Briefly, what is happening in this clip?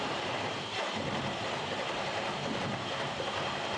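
Massed drums and percussion of a Dinagyang tribe's drum ensemble playing a steady, dense rhythm for the dancers. Loud and heavy on a compact camera's microphone.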